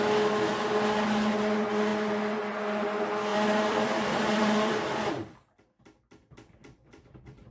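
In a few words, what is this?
stick blender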